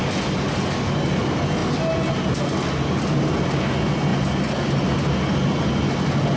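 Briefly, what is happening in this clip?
Wood pellet mill production line running: a loud, steady machine noise with a low hum and faint scattered clicks.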